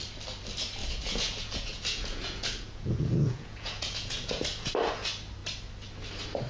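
Yorkshire terrier puppy and adult Yorkshire terrier playing: scuffling and scattered clicks of claws on a wooden floor, a short low growl about two and a half seconds in, and a sharp yap about four and a half seconds in.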